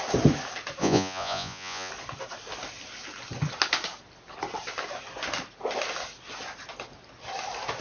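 Kittens playing on a fabric pet cot: rough scratching and rustling of claws and paws on the cloth, with a few light knocks near the start and about three and a half seconds in.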